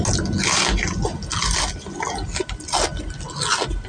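Crunching bites and chewing on a crispy deep-fried catfish nugget: a string of irregular crisp crunches.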